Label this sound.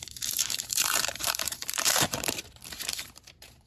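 card pack wrapper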